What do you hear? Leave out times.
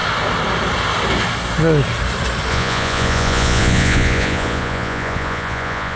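A car driving past on a wet road.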